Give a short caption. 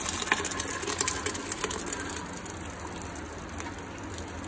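Starchy cooking water from boiled rice pouring out of a steel pot through a perforated steel rice colander into a steel pot beneath: a steady gush of draining water.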